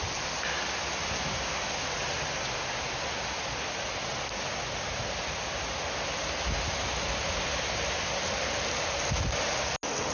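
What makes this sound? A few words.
rain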